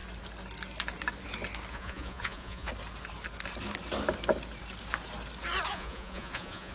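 A flock of house crows feeding at a bowl of grain: many sharp clicks of beaks pecking, with a couple of harsh caws about four and five seconds in, over a steady low hum.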